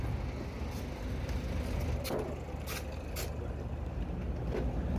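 Street ambience: a steady low rumble of road traffic, with a handful of sharp clacks scattered through, the loudest about halfway.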